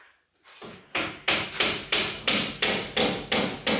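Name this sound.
hammer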